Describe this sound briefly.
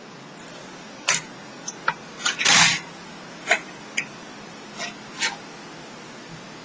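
Scattered clicks and taps from handling a Lenovo Y450 laptop keyboard and its ribbon cable connector.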